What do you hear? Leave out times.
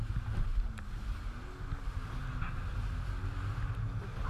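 Sea-Doo jet ski running at speed, a steady engine and pump drone whose pitch wavers as the throttle changes.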